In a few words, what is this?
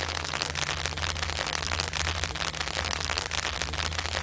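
rain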